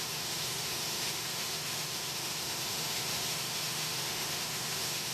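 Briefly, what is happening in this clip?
Small engine-driven water pump running steadily at a constant speed, with the rush of its discharge jet gushing out of the hose and splashing onto the grass.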